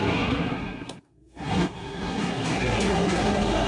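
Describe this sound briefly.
Subway train running, with a rumble, scattered clicks and an electric motor whine.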